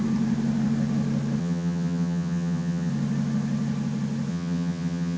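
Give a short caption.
1999 Ford F250 Super Duty's 5.4 Triton V8 idling steadily.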